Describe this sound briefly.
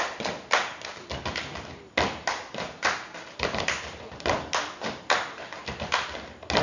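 A group of performers doing body percussion.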